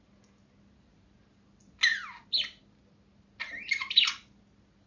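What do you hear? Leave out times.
Budgerigars chirping.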